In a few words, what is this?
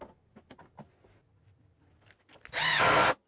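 cordless drill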